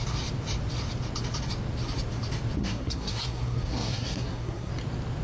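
Felt-tip marker scratching across paper in a run of short strokes as a word is written, stopping about four and a half seconds in. A steady low hum runs underneath.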